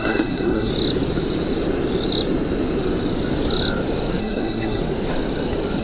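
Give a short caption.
Outdoor ambience.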